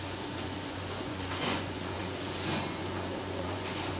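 Automatic capsule loader running while it drops empty hard capsules into a capsule plate: a steady motor hum, short high squeaks about once a second, and a scattered rattle of capsules.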